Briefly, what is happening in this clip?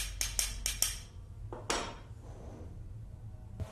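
A rapid series of light hammer taps, typical of setting the iron of a wooden moulding plane.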